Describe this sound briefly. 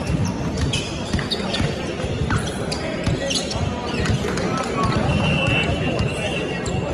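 Sports-hall sounds during a volleyball match: players' voices and calls over repeated thuds of volleyballs being hit and bouncing on the wooden court floor, echoing in a large hall.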